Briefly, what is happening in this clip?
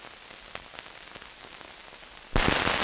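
Steady hiss with scattered crackles from an old recording of the air-to-ground radio link, with no voice.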